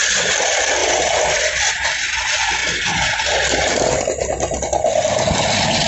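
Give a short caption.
Toy steam train's small electric motor whirring and its wheels rattling over plastic track.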